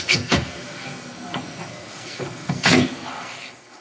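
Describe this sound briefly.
Knocks and clicks of a metal closet rod and screwdriver against a wooden wardrobe cabinet as the rod is fastened in with Euro screws.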